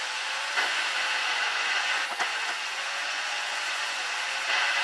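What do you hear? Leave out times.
Steady road and tyre noise heard inside a car cruising on an expressway, with a faint wavering hum underneath and a few light knocks.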